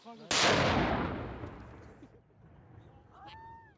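A single loud explosion about half a second in, a shell blowing up close by, its rumble dying away over about two seconds. Near the end comes a short high call that rises and falls.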